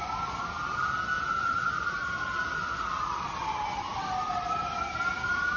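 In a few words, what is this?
siren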